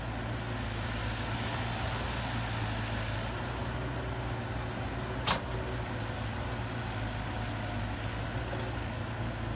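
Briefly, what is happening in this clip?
Caterpillar 312B hydraulic excavator's diesel engine running steadily under load while digging and loading soil, its pitch rising and falling with the work. A few sharp knocks sound over it.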